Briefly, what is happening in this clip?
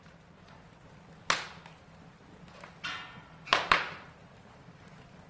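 Wood fire of split logs crackling, with irregular sharp pops and snaps over a soft steady hiss. Some pops come singly and some in quick clusters of two or three.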